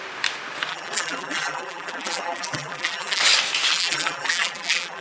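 A square sheet of origami paper being folded edge to edge and creased by hand: crisp rustles and crinkles, loudest for about a second just past the middle as the sheet is opened out flat.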